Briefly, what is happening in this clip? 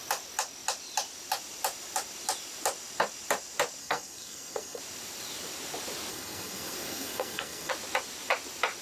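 A waterfall's steady rush.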